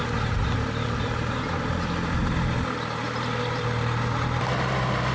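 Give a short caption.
Kubota M6040 tractor's four-cylinder diesel engine running steadily under load while it works a rotary tiller through flooded paddy mud, with the wheels and tiller churning and splashing mud and water.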